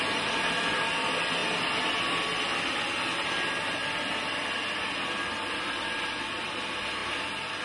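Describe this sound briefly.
Hand-held hair dryer running steadily.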